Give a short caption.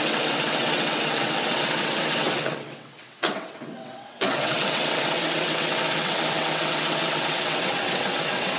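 Motor-driven coil-winding machine spinning a row of coil formers at speed, winding enamelled copper wire for washing-machine motor coils: a steady, dense mechanical whir.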